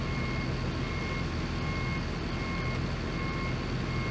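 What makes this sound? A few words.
backup alarm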